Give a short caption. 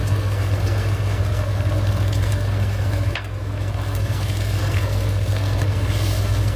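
Chilli paneer sauce simmering in a nonstick kadai as arrowroot slurry is stirred into it, with a few light clicks of the spatula, over a steady low hum.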